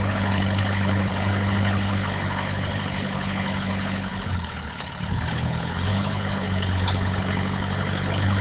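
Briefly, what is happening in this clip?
Homemade small tractor's engine running steadily while pulling a tined cultivator through tilled soil.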